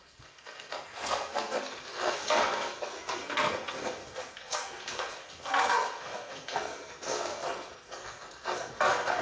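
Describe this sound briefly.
Husky puppies eating dry kibble from a plastic bowl on a tile floor: crunching, the bowl knocking and sliding on the tiles, and claws clicking, in irregular bursts.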